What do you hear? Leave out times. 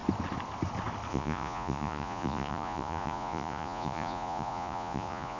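Hoofbeats of a ridden pony cantering on dry, grassy ground.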